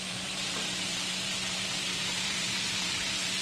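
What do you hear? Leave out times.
Flour-coated chicken breasts frying in shallow oil in a pan: a steady sizzle, over a steady low hum.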